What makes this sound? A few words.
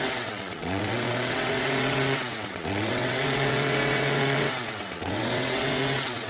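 brush cutter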